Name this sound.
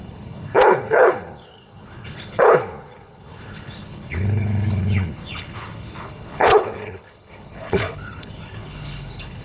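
dog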